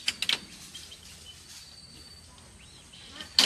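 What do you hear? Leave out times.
Pliers twisting wire ties around split bamboo floor slats: scattered sharp clicks, snaps and knocks of metal on bamboo.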